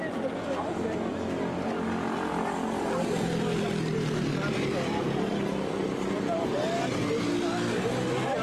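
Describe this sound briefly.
Voices in a street over a running motor vehicle engine.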